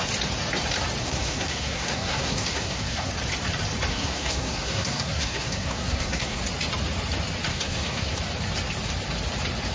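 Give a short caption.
Heavy rain mixed with hail pelting a wooden deck. A steady downpour runs throughout, with scattered sharp clicks of hailstones striking.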